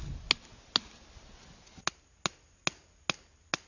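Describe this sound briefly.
Hand hammer striking thin stakes, driving them into packed earth to pin down a wire-mesh trap.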